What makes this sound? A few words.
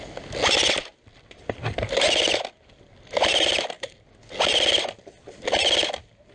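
airsoft gun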